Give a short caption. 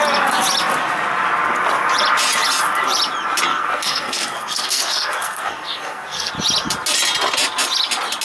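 Springpole rig creaking and clicking over and over as a dog hangs from the rope and tugs on it.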